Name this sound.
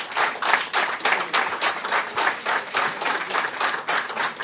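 applause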